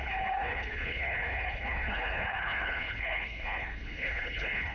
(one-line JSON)
{"title": "Sint-Jans-Molenbeek, Belgium - Broken intercom", "date": "2013-03-24 18:12:00", "description": "A broken intercom was transmitting the sounds from the interior of a flat into the public space of the road. The sound was treble-heavy and could be heard from a surprising distance. Recorded with EDIROL R09 amd onboard microphones, sat on a piece of the door very close to the intercom.", "latitude": "50.85", "longitude": "4.32", "altitude": "38", "timezone": "Europe/Brussels"}